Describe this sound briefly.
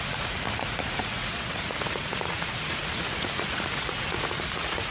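Steady rain falling, with many separate drops striking close by as sharp ticks over a continuous hiss.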